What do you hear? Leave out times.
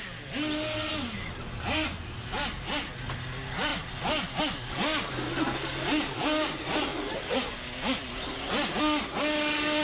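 Traxxas Revo 3.3 nitro RC truggy's small two-stroke glow engine revving as it is driven.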